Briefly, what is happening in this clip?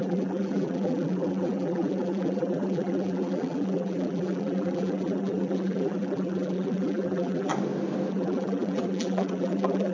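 A homemade 12 V soldering smoke extractor's fan running with a steady whir and hum.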